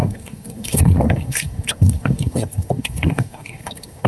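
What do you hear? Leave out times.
Water slapping and sloshing irregularly against the hull of a small boat, with a few sharp knocks.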